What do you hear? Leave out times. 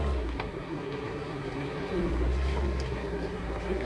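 Land Rover Discovery 2 driving slowly up a rocky dirt trail, heard from under its front bumper: the engine running low, its note rising and dipping, over a steady whine and the noise of tyres on dirt and stones.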